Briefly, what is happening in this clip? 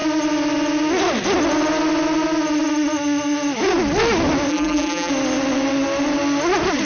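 Storm SD250 quadcopter's brushless motors and propellers whining as it flies, heard from its own onboard camera.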